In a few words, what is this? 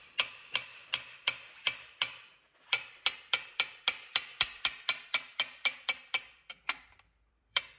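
ratchet spanner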